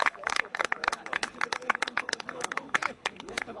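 Scattered hand clapping from a small group of spectators applauding a goal, irregular and several claps a second, with faint voices behind it.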